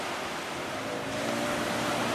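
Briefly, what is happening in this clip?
Steady rush of wind and sea water from a boat moving across choppy sea, with wind buffeting the microphone.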